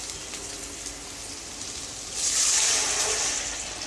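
Tamarind water poured into a hot steel kadai of onions fried in oil: about two seconds in, a loud hiss and splashing as the liquid hits the hot pan, dying away over the next second or so.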